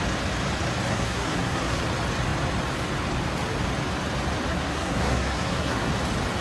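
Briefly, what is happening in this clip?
Steady running of pickup-truck engines and tyre noise as the vehicles pull out slowly past at close range.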